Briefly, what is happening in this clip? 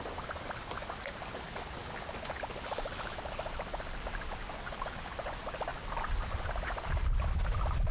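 Fishing reel being cranked while retrieving a lure: a fast, steady run of small clicks.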